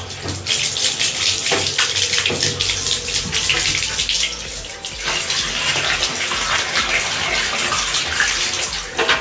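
Tap water from a shower hose running through a gas water heater's heat exchanger and splashing out into a bathtub, with irregular splashes, as the exchanger is rinsed clean of the descaling acid.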